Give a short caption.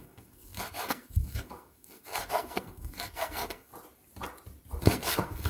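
Large kitchen knife chopping raw beef into small pieces on a wooden cutting board. The blade taps the board in quick runs of strokes, in bursts with short pauses between.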